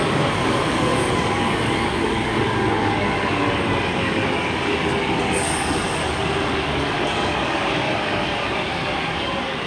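Class 323 electric multiple unit pulling away along the platform: a steady rumble of wheels on the rails with a faint, thin whine that slides in pitch, fading a little as the train draws away.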